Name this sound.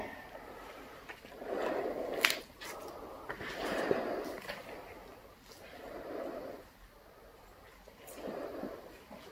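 breathing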